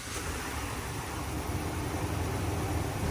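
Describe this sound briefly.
Chrysler Gen 3 5.7-litre Hemi V8 starting.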